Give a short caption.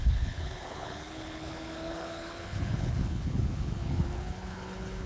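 Micro F3A pattern RC plane's electric motor and propeller whining faintly overhead.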